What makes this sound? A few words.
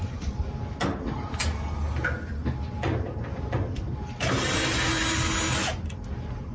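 power drill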